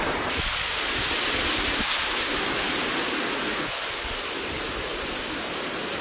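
Steady rushing hiss of outdoor ambience with no distinct events; the high part of the hiss grows stronger just under half a second in.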